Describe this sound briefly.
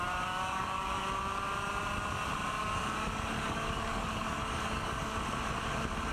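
Vortex ROK 125 cc two-stroke kart engine at race pace, heard from on board.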